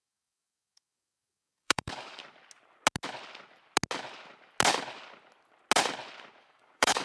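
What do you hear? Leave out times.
A shot timer beeps briefly.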